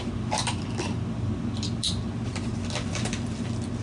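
A plastic shipping mailer being handled and picked at by hand, giving a few light rustles and small clicks, the sharpest about two seconds in, over a low steady hum.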